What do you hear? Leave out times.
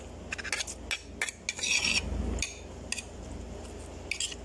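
A metal spoon scraping and clinking against a ceramic plate of rice, in short strokes.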